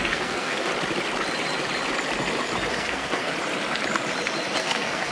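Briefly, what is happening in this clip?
Small woodland stream running over rocks: a steady, even rush and trickle of water.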